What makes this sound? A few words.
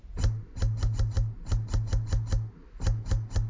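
airsoft gun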